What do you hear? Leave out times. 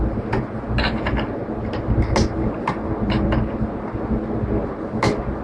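Irregular light clicks and taps of a small screwdriver working against the rubber bands, clamps and wooden planking of a model ship's hull.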